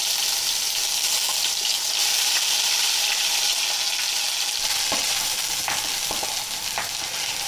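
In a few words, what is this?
frying food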